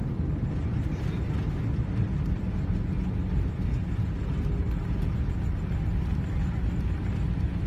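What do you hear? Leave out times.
Airbus A320 cabin noise during landing: a steady drone of the engines and airflow.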